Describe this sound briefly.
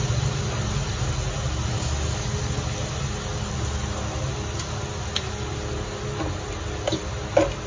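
Marinated chicken pieces sizzling steadily as they fry in hot coconut oil, with a few sharp knocks.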